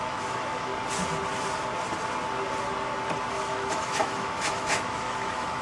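A few small sharp clicks of plastic connectors and wires being handled, most of them between about three and a half and four and a half seconds in, over a steady faint hum.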